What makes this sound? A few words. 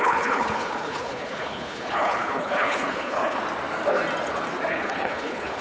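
dog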